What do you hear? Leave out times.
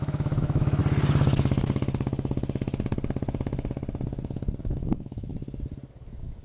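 2008 Royal Enfield Bullet 350's cast-iron single-cylinder four-stroke engine running at steady speed as the motorcycle rides past, with an even beat of exhaust pulses.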